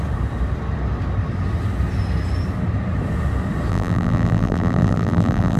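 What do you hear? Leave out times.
NJ Transit MultiLevel double-deck commuter train rolling along the track, its rumble growing steadily louder.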